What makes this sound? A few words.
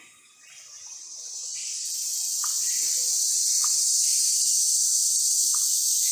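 insect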